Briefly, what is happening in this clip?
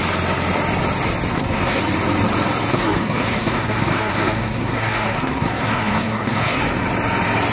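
Small single-cylinder petrol engine (170F, 7 hp) on a log splitter running steadily and loudly, belt-driving the splitter's flywheel.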